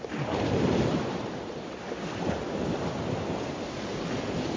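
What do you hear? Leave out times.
Heavy storm surf breaking and surging, with wind.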